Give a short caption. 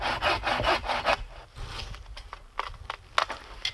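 Bow saw cutting through a dry dead branch in four spells of quick back-and-forth strokes, with short pauses between them.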